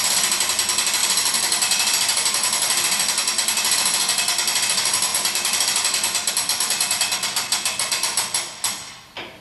an old man rotating a big wheel that winds up a clock mechanism
Dubrovnik, Croatia